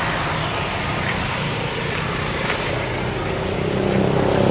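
Road traffic running steadily, with a vehicle engine drawing closer and growing louder near the end.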